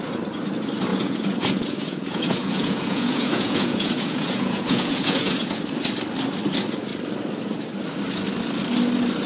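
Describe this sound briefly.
Off-road go-kart's small engine running steadily as the kart drives over a dirt trail, heard from on board.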